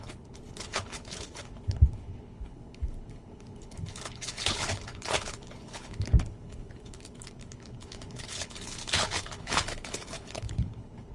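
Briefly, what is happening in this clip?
Foil football trading-card packs being torn open and crinkled by hand, in irregular bursts of crackling, with loose cards handled in between.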